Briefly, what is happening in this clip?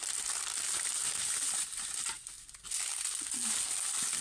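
Clear plastic packaging crinkling almost without pause as it is handled, broken by a few short gaps.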